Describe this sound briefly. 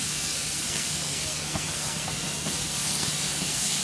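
Victorian Railways K-class steam locomotive K153 hissing steam steadily, with a steady low hum underneath.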